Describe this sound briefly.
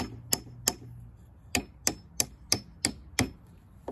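Hammer striking a thin wooden drift set in the eye of a Craftsman hatchet head, driving the old handle out of the head.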